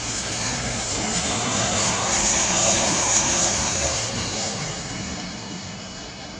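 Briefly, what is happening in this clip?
Boeing 737 airliner's jet engines passing close as it lands.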